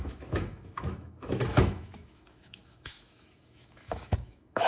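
A cardboard trading-card blaster box being handled on a tabletop: a run of short knocks and thuds, a sharp click about three seconds in, then a brief loud rustle near the end as a gloved hand takes hold of the box.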